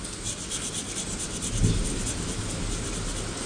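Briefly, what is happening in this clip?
Pencil shading on a paper tile: a soft, steady scratching of pencil on paper.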